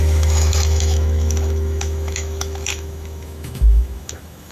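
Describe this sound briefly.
Light plastic clicks and taps from a small plastic toy car being handled and pushed on a hard floor.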